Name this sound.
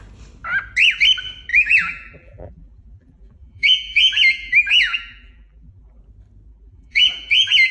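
cockatiel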